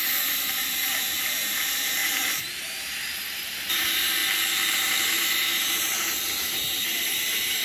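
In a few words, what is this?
motor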